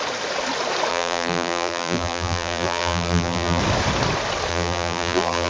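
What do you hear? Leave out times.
Steady rush and splashing of river water stirred by African elephants wading and drinking.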